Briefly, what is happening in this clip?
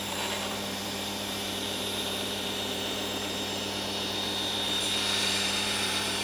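Table saw motor running steadily while its blade rips a length of timber being fed slowly along the fence.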